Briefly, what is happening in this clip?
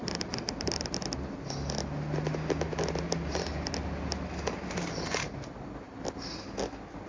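Scratching, rubbing and clicking handling noise from a handheld phone being moved about.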